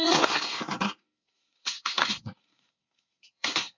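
Cards and small toys handled inside a metal tin case: two short rattling bursts, about two seconds in and near the end, after a voice trails off in the first second.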